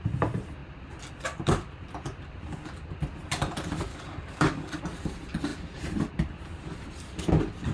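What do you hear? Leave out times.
Cardboard box being handled and opened: scattered taps, scrapes and sharp clicks as it is turned over and its taped flaps are worked open.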